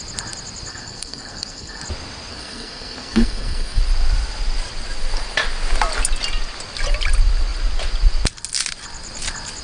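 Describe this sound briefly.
Night insects such as crickets chirring in a steady high-pitched chorus.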